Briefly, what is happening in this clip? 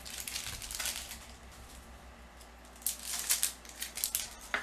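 Trading cards being handled and sorted on a table.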